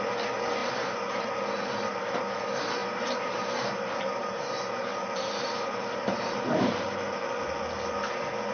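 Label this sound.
drain snake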